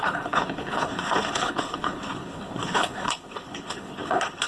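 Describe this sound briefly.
Plastic packaging and cardboard being handled: irregular crinkling with many sharp clicks and taps.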